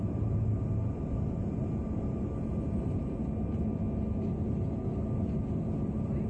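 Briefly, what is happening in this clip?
Jet airliner cabin noise in flight: the steady drone of engines and rushing air, with a faint steady whine on top.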